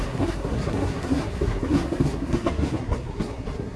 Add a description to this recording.
früjahr 07 morgens abfahrt des firmen eigenen kalk transport zuges an europas grösstem kalkabbaugebiet, project: :resonanzen - neandereland soundmap nrw - sound in public spaces - in & outdoor nearfield recordings